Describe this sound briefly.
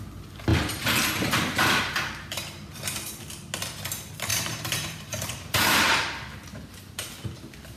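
Scattered metallic clanks, clicks and rattles of a dehumidifier's sheet-metal parts and fan-motor mount being pulled and unscrewed by hand.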